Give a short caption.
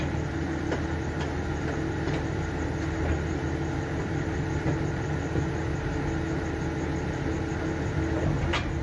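Engine of a farm machine idling steadily, with a few sharp metallic clicks.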